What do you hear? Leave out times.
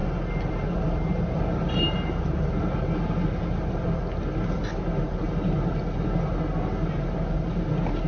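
A steady low mechanical hum, unchanged throughout, like a machine or engine running nearby.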